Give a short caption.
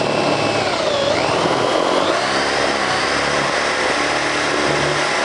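A few faint clicks.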